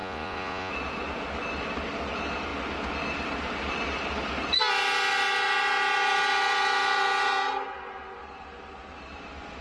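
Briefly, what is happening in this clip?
Lead diesel locomotive of a freight train, an EMD GP38, sounding its horn in the grade-crossing pattern: two long blasts, a short one and a final long one, signalling its approach to a road crossing. Under and after the horn.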